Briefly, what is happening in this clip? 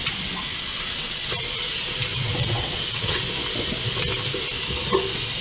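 Toothbrush scrubbing teeth, faint and irregular.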